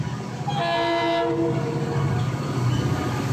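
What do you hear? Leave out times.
Florida East Coast Railway diesel freight locomotive sounding its horn as it passes close by.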